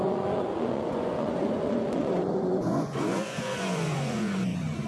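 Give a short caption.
Sports car engines revving hard and accelerating, their pitch climbing and dropping several times.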